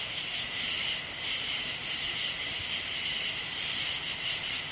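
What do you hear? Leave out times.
Steady, high-pitched chorus of crickets and other night insects trilling.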